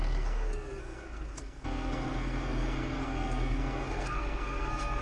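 Tractor diesel engine running, heard from inside the cab. Its pitch falls as the revs drop about half a second in, then changes abruptly to a steadier running note.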